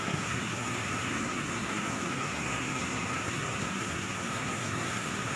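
Muddy floodwater rushing over a concrete weir and churning in the channel below, a steady loud rush with no breaks.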